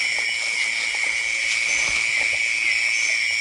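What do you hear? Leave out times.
Night insects in tropical forest calling in a steady, continuous high drone, two pitches layered.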